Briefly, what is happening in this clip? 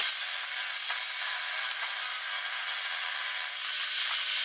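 Benchtop table saw running and ripping a board into a thin strip, a steady high-pitched saw noise.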